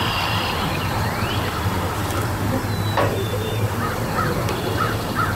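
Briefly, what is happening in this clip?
Birds calling: short upward-sweeping calls repeated several times, with a few fainter chirps, over a steady low hum.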